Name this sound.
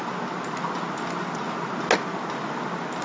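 computer mouse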